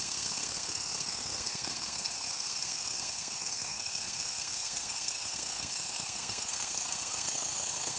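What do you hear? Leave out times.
Compressed air from a blow gun rushing into a homemade Tesla-style bladeless disc turbine, a loud steady hiss mixed with the mechanical whir of the spinning disc rotor.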